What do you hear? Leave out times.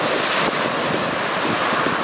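Lake Superior waves breaking and washing onto a rocky, pebbly shore, with wind buffeting the microphone.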